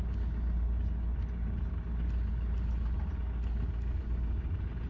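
John Deere 50G compact excavator's diesel engine running steadily, heard from inside the cab, a deep even drone with a few faint clicks over it.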